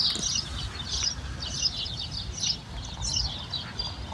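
Small songbirds chirping in quick, repeated high calls, over a low rumble of wind or handling noise on the microphone.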